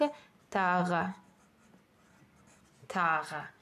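A pen writing a short word by hand on a textbook's paper page, a faint scratching on the paper between a few drawn-out spoken syllables.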